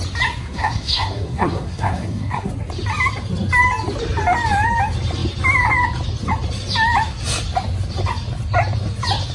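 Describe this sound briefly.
Young puppies whimpering and squeaking as they suckle from their mother: a busy run of short, high, wavering squeals, one after another.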